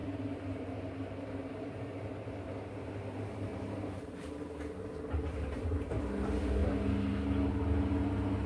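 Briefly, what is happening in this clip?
Samsung front-loading washing machine running a short rinse cycle, a steady motor hum with the drum rumbling.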